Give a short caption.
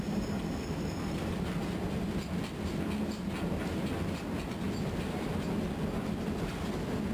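Open-sided railroad passenger car rolling along the track: a steady rumble of wheels on rails.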